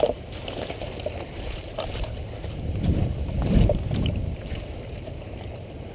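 Dry leaf litter rustling and crunching underfoot as the wearer of a head-mounted camera moves through the woods, with a few sharp snaps at the start. Wind rumbles on the microphone, swelling about two and a half to three and a half seconds in.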